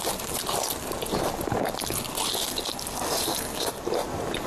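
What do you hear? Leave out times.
Close-miked chewing and biting of crispy fried vegetable skewers, a dense run of irregular crunches throughout.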